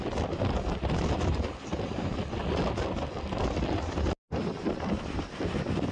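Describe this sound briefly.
Strong gusty wind buffeting the microphone, over storm-driven lake waves surging against and washing over a concrete seawall.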